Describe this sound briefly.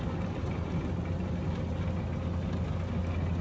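Kubota DC-105X combine harvester's diesel engine running steadily, a continuous low hum with machinery noise over it and no change in pace.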